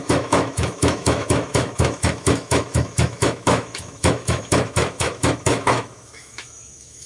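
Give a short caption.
Cleaver mincing lemongrass and chilies on a round wooden chopping board.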